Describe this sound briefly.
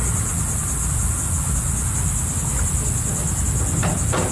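Steady, high-pitched chorus of insects buzzing in summer heat, with a low rumble underneath.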